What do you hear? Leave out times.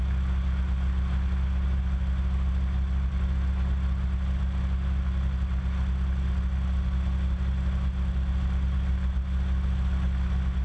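Small hovercraft's engine and fan running steadily while underway on the water, a loud, even low drone with no change in pitch.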